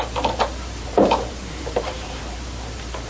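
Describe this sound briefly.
Scattered light clicks and ticks of small plastic and metal parts handled by hand as a threaded pushrod is turned into plastic ProLink-style link ends.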